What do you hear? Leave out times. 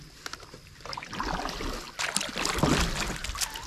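Canoe paddle strokes in the water.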